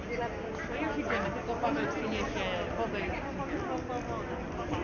Main Drinking Room at Krynica-Zdrój, Polska - (650 BI) Entering main drinking room
Entering the main drinking room, walking around + static ambience for a while.
Recorded with DPA 4560 on Sound Devices MixPre6 II.
województwo małopolskie, Polska, 25 July 2020, 14:30